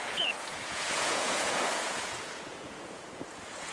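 Rushing wind and water noise buffeting the microphone, swelling and easing, with one short high squeak about half a second in.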